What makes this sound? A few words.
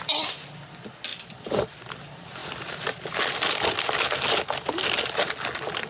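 markers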